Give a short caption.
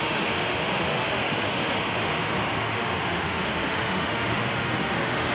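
Jet airliner engines running: a steady, loud rushing noise, brightest in the upper mid-range, that swells slightly now and then without a clear rise or fade.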